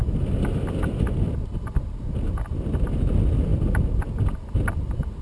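Wind buffeting an action camera's microphone in paraglider flight: a steady, fluttering low rumble, with irregular light clicks scattered through it.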